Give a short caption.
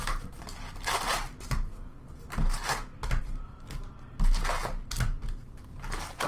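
Packaging of hockey card retail boxes and packs crinkling and tearing as they are opened, in irregular crackles and rips of varying loudness.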